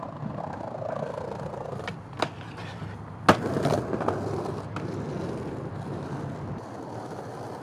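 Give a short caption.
Skateboard wheels rolling on pavement, broken by several sharp clacks of the board popping and landing tricks.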